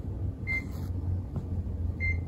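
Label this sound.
air conditioner beep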